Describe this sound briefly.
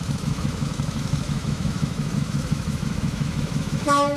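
Narrow-gauge diesel locomotive engine idling with a steady low throb.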